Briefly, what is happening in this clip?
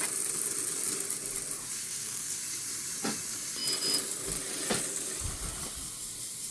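An automated LEGO Mindstorms RCX loom running.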